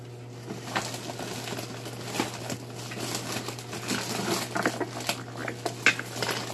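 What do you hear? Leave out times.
Plastic wrap on a Play-Doh tub crinkling and crackling as it is cut and picked at with scissors, with scattered small clicks.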